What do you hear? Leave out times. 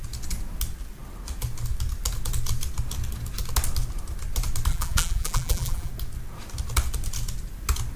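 Typing on a computer keyboard: a continuous run of key clicks.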